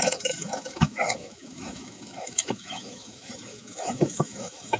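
Dull kitchen knife scraping old gasket material off the intake face of an aluminum cylinder head, in short irregular scrapes and ticks, with a sharp knock about a second in.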